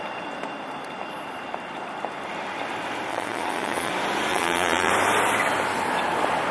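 Articulated tram rolling away along street tracks, its running noise blending into steady city traffic. The noise swells again from about three and a half seconds in.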